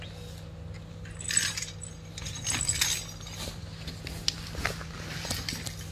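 Small bell in a cat toy ball jingling as a kitten bats and rolls it, in short bursts of metallic jingling about one and a half and two and a half seconds in, with scattered light clicks after.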